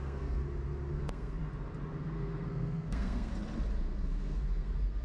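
2021 Jeep Wrangler Willys driving, its engine running steadily under tyre and road noise. The engine note shifts suddenly about a second in and again about three seconds in.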